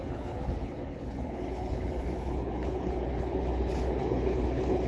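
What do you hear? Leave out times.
Heavy semi-truck with a flatbed trailer driving through a roundabout, its diesel engine running with a low rumble that grows steadily louder as it approaches.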